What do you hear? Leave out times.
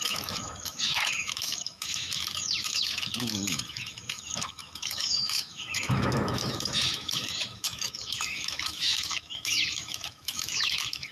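Nunchaku being swung and caught, its chain and sticks making irregular rattling clicks throughout. Birds chirp in the background.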